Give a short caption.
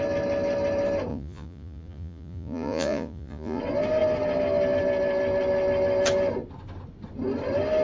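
Electric linear actuator motor whining as it drives the rod to its preset positions.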